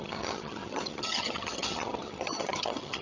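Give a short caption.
Metal spoons and chopsticks clinking and tapping against earthenware gukbap bowls and side-dish plates while eating, in scattered light clicks through a low room murmur.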